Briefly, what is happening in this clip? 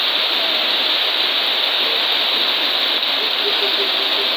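Heavy tropical downpour: a steady, unbroken hiss of rain pouring onto trees, corrugated metal roofing and a flooded yard.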